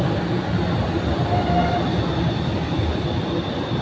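Light rail train cars passing close alongside a station platform at speed: a steady, loud running noise of wheels on the rails and moving car bodies.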